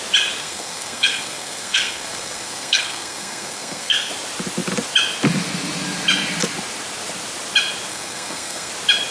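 Japanese green woodpecker calling: a series of short, high single call notes, about one a second, unevenly spaced. A faint low rumble lies under the calls about four and a half to six and a half seconds in.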